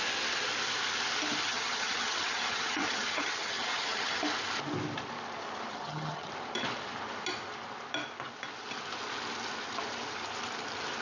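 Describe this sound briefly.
Chopped bacon sizzling in a dry non-stick frying pan, fried in its own fat without oil and later with cream.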